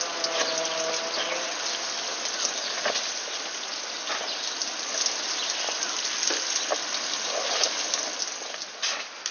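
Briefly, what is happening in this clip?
Outdoor farm ambience: birds chirping over a steady high hiss, with scattered light clicks.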